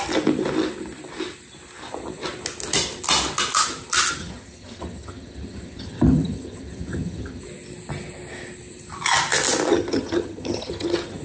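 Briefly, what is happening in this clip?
Crisp, hollow pani puri shells crunching and crackling close to the microphone as they are cracked open and chewed, in four short clusters of crackles.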